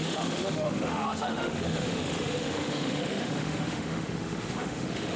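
A motor vehicle engine running steadily under continuous road traffic noise, with scattered voices of people talking in the background.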